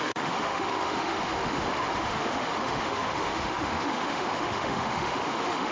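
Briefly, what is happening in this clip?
Shallow river running over rocks in small rapids.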